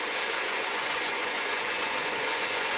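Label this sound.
backhoe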